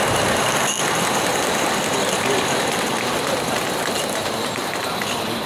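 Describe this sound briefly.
Small live-steam garden-railway locomotive running by with a rake of slate wagons: a steady mix of steam hiss and wheels rolling on the track.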